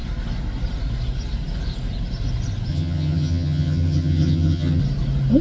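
A woman eating a chicken sandwich with her mouth closed, humming a low 'mmm' that swells from about three and a half seconds in and ends in a quick rising-then-falling 'mm-mm' of enjoyment. Under it runs the low steady rumble of the car cabin.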